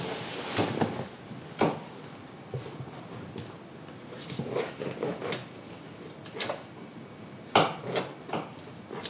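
Pomeranian puppy rolling and squirming on a carpet: soft, irregular rustles, brushing and light thumps of fur and paws against the pile.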